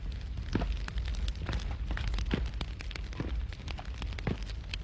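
Irregular crackling: sharp clicks and pops several times a second over a steady low hum.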